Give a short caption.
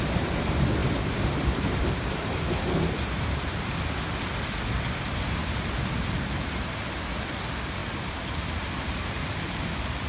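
Steady rain hissing.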